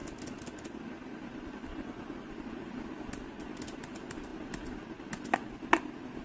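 Laptop keyboard keys pressed now and then: faint scattered clicks, with two louder key presses about five and a half and six seconds in, over a faint steady hum.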